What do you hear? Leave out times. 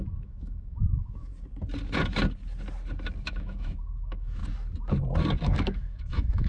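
Hands working the plastic shifter assembly and gear shift cable end inside a Nissan Frontier's center console.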